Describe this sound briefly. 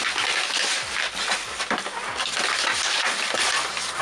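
A quick, irregular run of clicks and light taps from a spoon against a container as about a tablespoon of flour is scooped out.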